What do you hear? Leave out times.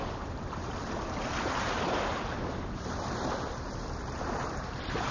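Steady wind and wave noise by open water, swelling briefly a couple of times.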